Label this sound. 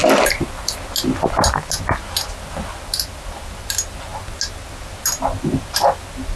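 tool handling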